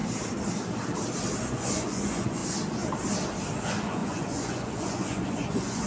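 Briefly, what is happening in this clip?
A cloth duster wiping marker off a whiteboard in repeated rubbing strokes.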